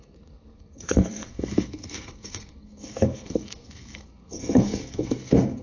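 Spatula tossing sauce-coated broccoli and cauliflower florets in a stainless steel bowl: irregular soft knocks and scrapes of vegetables against the metal, starting about a second in, the loudest near the end.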